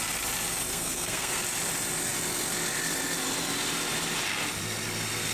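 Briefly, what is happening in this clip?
Table saw running and ripping narrow strips of hardwood fed through with a push stick, the blade cutting steadily.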